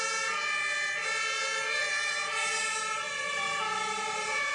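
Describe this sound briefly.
Several German two-tone emergency sirens (Martinshorn) sounding at once, each alternating between its two pitches and out of step with the others, from a fire engine convoy and an ambulance driving past.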